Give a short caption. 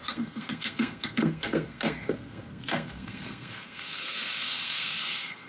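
Irwin Quick-Grip bar clamp being tightened by hand, its trigger clicking in a quick run of a dozen or more clicks, after light knocks of the wooden block being handled.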